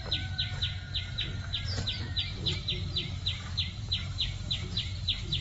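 A bird repeating a short, high, falling call over and over, about three to four times a second, over a low steady hum.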